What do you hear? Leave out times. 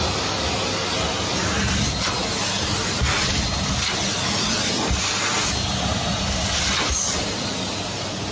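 Henry canister vacuum cleaner running steadily, sucking through its metal wand over carpet, with a few sharp knocks and clicks from the wand and tool.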